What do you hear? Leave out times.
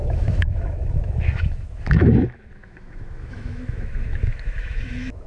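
River current heard underwater: a dense low rumble of rushing water with bubbling and scattered sharp clicks and knocks.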